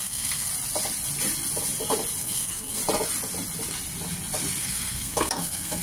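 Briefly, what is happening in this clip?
Rice and leafy greens sizzling in a hot wok while a metal ladle stirs them, scraping and knocking against the wok at irregular intervals over a steady frying hiss.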